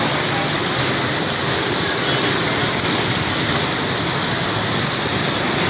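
Steady hiss and sizzle of hot oil bubbling in an electric deep fryer, mixed with roadside traffic noise. A brief high-pitched squeak comes about three seconds in.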